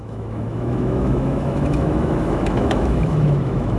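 A vehicle driving on a gravel road: a steady low engine hum with tyre noise, fading in over the first second, with a couple of sharp clicks around the middle.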